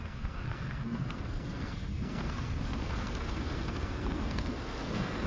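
Mountain bike riding down a rough trail: a steady rush of wind over the microphone mixed with tyres rolling over dirt and stones. Scattered short clicks and knocks come from the bike rattling over the ground.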